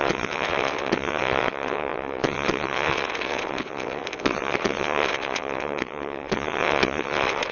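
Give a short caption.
Pyrokit 64 consumer firework going off: a continuous run of shots and star bursts under dense crackling.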